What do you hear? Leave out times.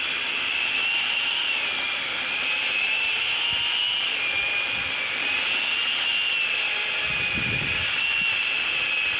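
An electric 4-inch angle grinder driving a mini chainsaw attachment (11.5-inch bar and chain) cutting into a tree trunk. A loud, high motor whine runs throughout, its pitch dipping and recovering again and again as the chain bites into the wood.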